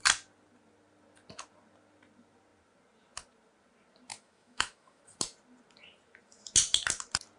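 Sharp crackling clicks and snaps of an adhesive-backed Oppo phone battery being peeled by hand from the phone frame. They come sparsely at first, then in a quick cluster near the end as the battery lifts.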